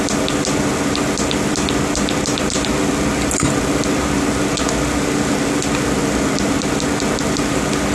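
Light clicks of a fingertip tapping and scrolling on a Samsung Galaxy S3 mini's touchscreen. There are about a dozen quick taps in the first three seconds, one sharper tap about three and a half seconds in, then scattered taps.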